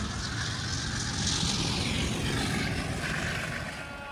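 Two MLW diesel locomotives passing close by: diesel engines running with a low rumble, and wheels rolling over the rails.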